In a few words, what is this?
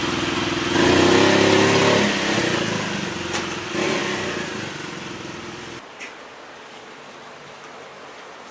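motorcycle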